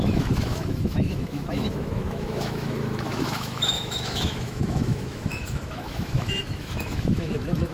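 Muddy water sloshing and splashing as a cloth net is dragged and lifted through a shallow puddle, loudest at the very start, over a steady low rumble of wind on the microphone.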